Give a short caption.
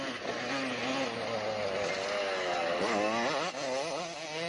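Motocross bikes' engines revving hard as they pass, the pitch climbing and dropping again and again with throttle and gear changes, in three loud passes.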